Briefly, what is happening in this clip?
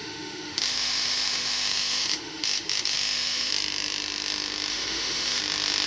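Spark from a continuous-wave vacuum tube Tesla coil, driven by an 830B tube, hissing as the arc is drawn from the top load to a hand-held rod.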